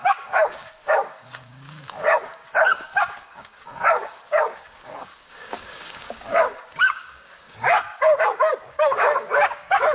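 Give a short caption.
Bail dogs barking rapidly and continuously with a few brief pauses, holding a wild pig at bay against a tree.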